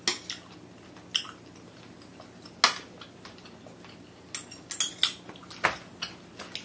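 Eating sounds: metal chopsticks clicking against a serving platter and a small sauce bowl, with close-miked chewing of steamed bullet squid. A few single sharp clicks come first, then a quicker run of small clicks over the last three seconds.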